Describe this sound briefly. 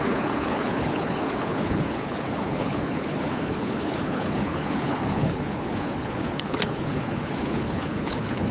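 Steady rushing noise of city traffic mixed with wind on the microphone of a bike-mounted action camera riding along a downtown street.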